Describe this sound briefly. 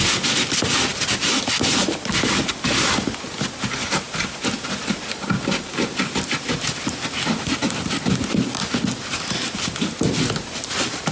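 Hands rubbing and pressing a piece of denim over a wooden box's wet-painted surface, a faint, irregular rustling and scuffing of cloth; the jeans fabric is being worked into the glaze paint to print its texture and blot up the excess.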